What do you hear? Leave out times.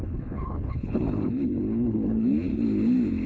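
Dirt bike engine revving up and dropping off over and over as the rider works the throttle along a rough, muddy trail.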